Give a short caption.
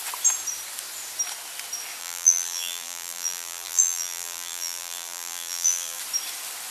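Sauce-basted chicken sizzling on a charcoal grill, with a few sharp crackles and pops. Birds chirp repeatedly in short high calls in the background.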